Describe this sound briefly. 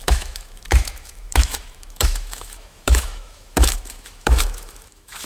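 Fiskars Norden N10 hatchet chopping into an old conifer stump.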